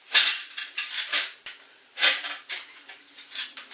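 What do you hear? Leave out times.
Thin 3D-printed plastic wing and spar parts handled and set down on a table.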